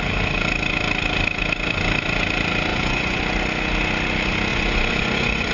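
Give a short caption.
Rental go-kart's small engine running under full throttle, heard from the driver's seat.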